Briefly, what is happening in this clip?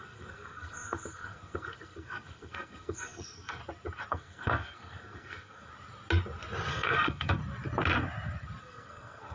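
Hand screwdriver turning wood screws into a knife's wooden handle scale, with small creaks and ticks.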